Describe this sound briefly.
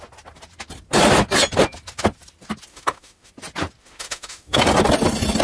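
Welding on steel frame tubing: a few short arc bursts early on.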